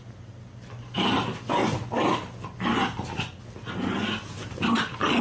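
Shiba Inus play-wrestling, growling in a quick run of short rough bursts that begins about a second in, with a single sharp sound shortly after the start.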